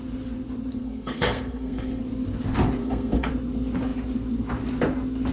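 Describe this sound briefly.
Kitchen clatter of serving: a spoon knocking against a pan and bowl while sauce is ladled over the plated dish.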